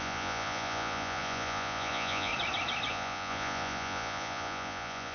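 Steady rushing of a fast, flooded river. A songbird's rapid high trill comes twice, about two seconds in and again near the end.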